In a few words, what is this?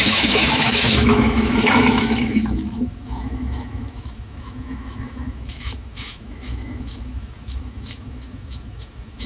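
safety razor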